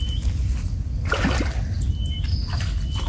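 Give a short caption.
Shallow water sloshing and splashing, with leaves rustling, as a person wades through water hyacinth to set a wire-mesh frog trap.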